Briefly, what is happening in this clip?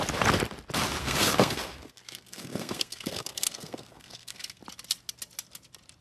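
Close-up handling sounds while setting up camp: nylon tent stuff sack and pack gear rustling, boots crunching on gravel, and a single sharp crack.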